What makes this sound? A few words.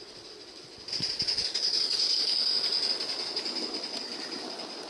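model train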